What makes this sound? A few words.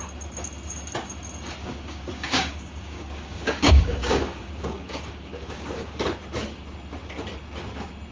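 door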